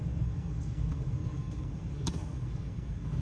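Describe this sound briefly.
Tennis balls struck by rackets in a rally.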